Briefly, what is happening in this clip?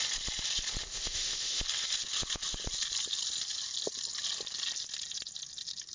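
Whole spices (bay leaves and cardamom) sizzling in hot oil in an aluminium pan.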